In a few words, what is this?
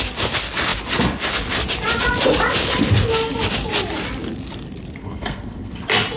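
plastic glove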